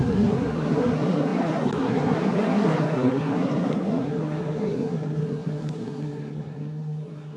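Procession brass band holding a low, sustained chord that rings on from a bass drum and cymbal stroke at the very start, slowly fading over several seconds.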